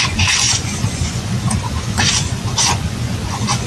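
Pages of an album photo book being turned by hand: several short, soft paper swishes, the loudest about half a second in.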